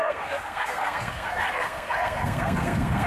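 Boar-hunting dogs barking and yelping in a run of short, high cries that come louder and closer together near the end.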